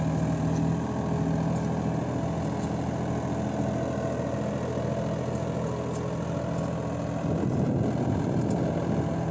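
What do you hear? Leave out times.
John Deere 5405 tractor's diesel engine running under load as it drags a laser land leveller blade full of soil.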